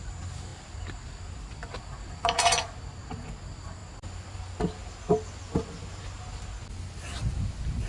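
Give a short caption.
A steady high-pitched drone of insects.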